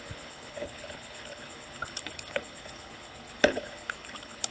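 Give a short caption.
A spoon stirring a milky tapioca-pearl mixture, knocking and clinking irregularly against the sides of the container.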